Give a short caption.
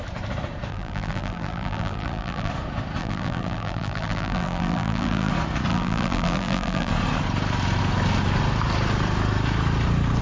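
Auto-rickshaw and motorbike engines running as the vehicles come up a dirt track.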